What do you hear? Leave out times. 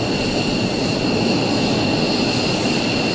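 F-15 fighter jets' twin turbofan engines running at taxi power as the jets taxi by.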